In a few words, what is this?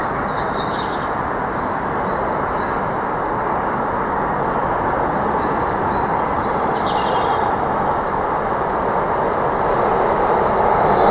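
background rumble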